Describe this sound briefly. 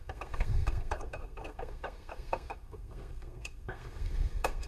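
Scattered light clicks and taps of hands handling the metal stand hinge and plastic back casing of an HP Compaq 6000 Pro All-in-One computer.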